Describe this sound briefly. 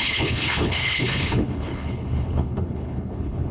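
Irregular rubbing and scraping from close handling of a plastic cornstarch tub and from eating the dry cornstarch, with a couple of sharp clicks and a steady low hum underneath.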